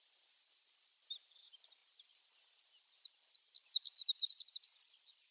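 Horned lark (shore lark) calling: a single high chirp about one and a half seconds in, then a quick burst of rapid, high twittering notes near the end that rises a little as it finishes.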